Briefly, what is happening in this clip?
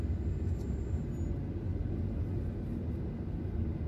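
Steady low rumble of a car being driven through city streets: engine and tyre noise.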